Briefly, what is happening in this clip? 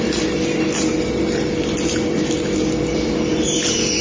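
Close-up eating sounds of a person chewing rice and curry eaten by hand: wet chewing and lip smacks heard as many short clicks, over a steady low hum.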